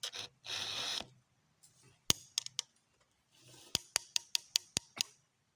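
Hand file rasping across the cutters of a Stihl chainsaw chain in two long strokes near the start. After a pause there are a few sharp clicks, then a quick run of sharp clicks, about five a second, over faint rasping.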